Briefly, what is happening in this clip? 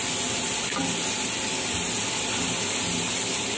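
A plastic spatula stirring seafood and broth in a stainless steel pan on the stove.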